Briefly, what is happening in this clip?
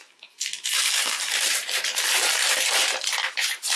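Plastic wrapper of a trading-card fat pack crinkling and crackling as it is handled and opened by hand.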